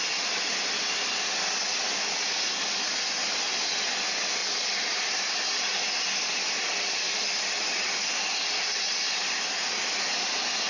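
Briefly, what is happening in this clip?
Airbus A380-841 jet engines (Rolls-Royce Trent 970) running, a steady loud roar with a high whine that holds even throughout.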